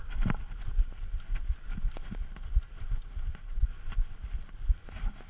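Mountain bike riding over a rough dirt trail, heard from a handlebar-mounted camera: wind rumbles on the microphone and the bike rattles and knocks over bumps throughout.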